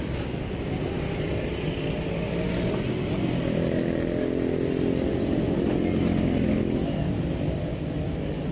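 A motor vehicle's engine runs past, swelling to its loudest around the middle and then fading. Under it is the steady sizzle of liver deep-frying in a pan of oil.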